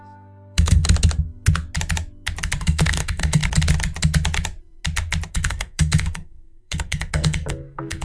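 Typing on a computer keyboard: quick runs of keystroke clicks with short pauses between words, starting about half a second in.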